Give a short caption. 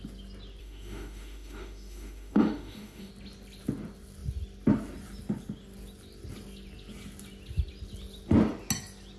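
Silicone spatula stirring flour into a wet cookie dough in a glass mixing bowl: soft scraping and mixing.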